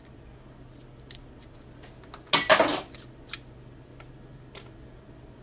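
Metal SIM card tray of a Lenovo S5 K520 smartphone being popped out with an ejector pin and pulled free: a few faint ticks and one short, louder metallic clatter a little under halfway through.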